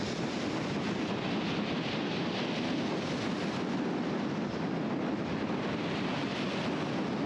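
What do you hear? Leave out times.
Wind buffeting the microphone in a steady rumble, with a higher hiss of surf on shingle swelling now and then.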